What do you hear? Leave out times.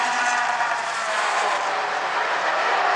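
A pack of small four-cylinder compact race cars running together on a paved oval. Several engine notes overlap, their pitch rising and falling as the cars accelerate and ease off through the turns.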